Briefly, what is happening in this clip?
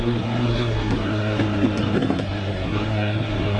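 KTM 250XC two-stroke dirt bike engine with a TSP performance kit, revving up and falling back again and again as the throttle is worked.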